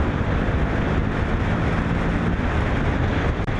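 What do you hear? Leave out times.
Motorcycle riding at road speed, with wind rushing over the mounted camera's microphone as a loud, steady rush.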